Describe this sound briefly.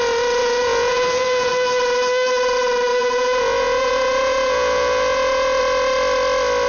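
The six Tiger MN1806-2300kV brushless motors and propellers of a hexacopter whining loudly, as heard from its onboard camera.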